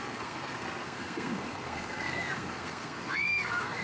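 Water-park pool ambience: a steady rush of water and splashing, with a few short high-pitched cries from children in the pool, each rising and falling, about two seconds in and twice near the end.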